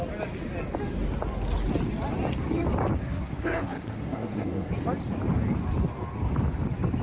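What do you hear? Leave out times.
Busy city street ambience: passers-by talking, traffic running and wind on the microphone.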